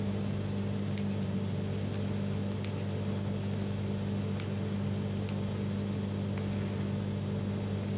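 Crochet hook working yarn: a handful of faint, scattered clicks over a steady low hum.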